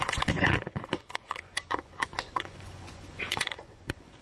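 Handling noise: an irregular scatter of sharp clicks and small knocks, loudest about half a second in, with another cluster around three and a half seconds in.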